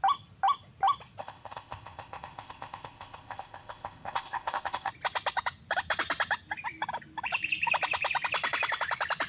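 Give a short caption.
Watercock calls.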